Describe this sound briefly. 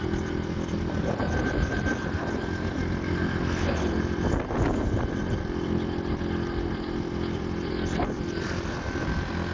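Motorcycle engine running steadily at cruising speed, heard from on the moving bike.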